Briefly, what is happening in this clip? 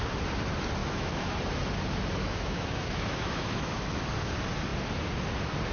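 Steady noise of passing road traffic.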